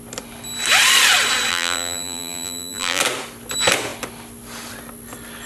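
Cordless drill/driver running for about a second as it tightens the clamp screw on the engine's rubber air-intake hose, then winding down. Two sharp clicks follow.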